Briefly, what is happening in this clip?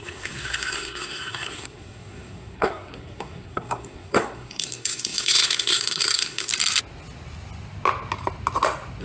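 Household handling noises.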